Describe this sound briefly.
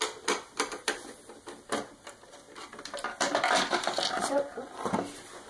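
Screwdriver and hard plastic hoverboard shell clicking and knocking in quick, irregular strokes.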